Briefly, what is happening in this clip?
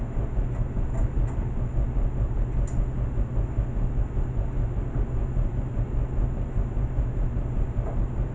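Steady low background rumble with a faint hiss, broken by a few faint ticks.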